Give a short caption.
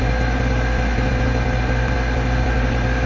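Steady mechanical hum of a running machine or appliance, holding several fixed tones.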